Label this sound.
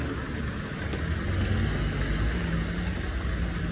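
traffic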